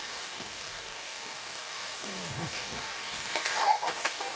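Sliced radish frying in an iron wok over a wood fire, with a steady sizzle. About three and a half seconds in, a metal spoon scrapes and clinks against the pan as it is stirred.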